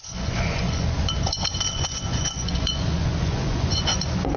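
Metal dog tags clinking against each other and a clear plastic container as a hand rummages through them to draw one; the shaking stops right at the start. Scattered sharp ringing clinks, then a duller knock near the end.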